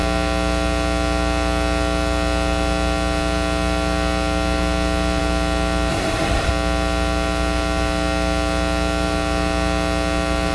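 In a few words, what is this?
mains hum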